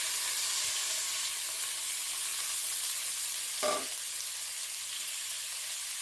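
Boiled radish and radish leaves sizzling in hot mustard oil in a kadhai, a steady frying hiss just after the radish goes in. One short knock about four seconds in.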